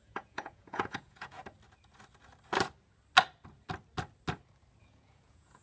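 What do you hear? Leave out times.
Sharp metal clicks and taps in irregular clusters.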